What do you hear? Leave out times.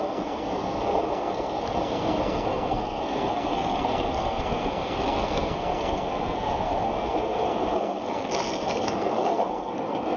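Steady rush of wind buffeting a helmet-mounted camera and the rumble of small wheels rolling fast on asphalt, as a gravity-powered speed trike descends at speed.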